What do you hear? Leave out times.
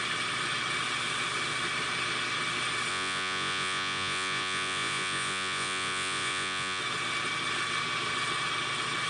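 Small metal lathe running at a steady speed, a constant motor hum with a high whine, spinning a scored glass test tube in its collet.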